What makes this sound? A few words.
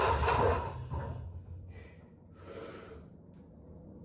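barbell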